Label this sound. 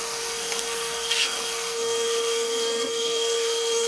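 vacuum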